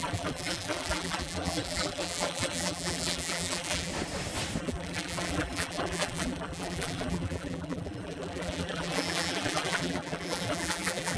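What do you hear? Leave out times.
Steam train running, heard from beside the carriages: steady steam hiss over the clatter of the coach wheels on the rails.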